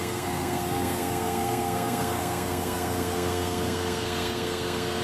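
A 10 hp Gardner Denver Elmo Rietschle V-VC 303 oil-lubricated rotary vane vacuum pump running steadily: a loud, even machine hum with a few steady tones over a rush of air.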